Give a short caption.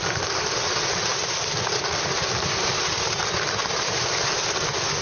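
Steady rushing of wind over the microphone, mixed with the hiss and scrape of skis running over soft, chopped-up spring snow during a downhill run.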